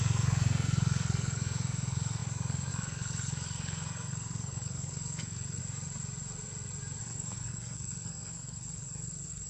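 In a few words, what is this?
engine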